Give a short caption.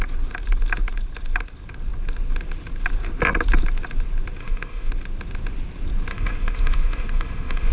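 Mountain bike ridden over bare sandstone, picked up by a helmet-mounted camera: wind rumbles on the microphone while the tyres and bike rattle with a steady stream of small clicks and knocks.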